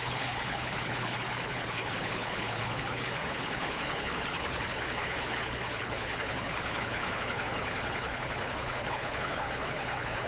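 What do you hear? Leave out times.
Heavy diesel engines of dump trucks and a wheel loader idling close by: a steady low engine drone that holds through the whole stretch.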